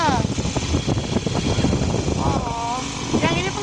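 Engine and road noise from the vehicle the recording is made from, a dense low rumble while it drives along, with a voice speaking briefly near the end.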